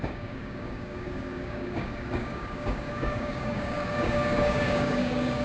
Taoyuan Station, Taoyuan City - soundwalk
From the lobby to the station platform, Sony PCM D50 + Soundman OKM II